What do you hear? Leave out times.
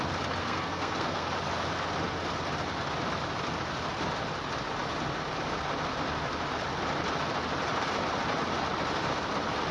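Hard rain falling on a car's roof and windshield, heard from inside the moving car as a dense, steady hiss over a low steady drone from the car.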